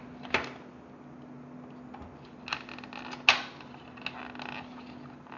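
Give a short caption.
Hand handling inside a desktop PC case while reaching in to remove the graphics card: scattered clicks and knocks of plastic and sheet-metal parts.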